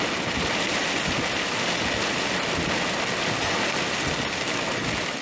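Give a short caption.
Torrential wind-driven rain pouring down in a dense, steady hiss.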